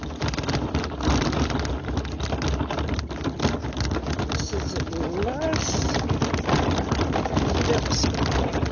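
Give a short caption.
Wheels rolling over a dirt-and-gravel driveway.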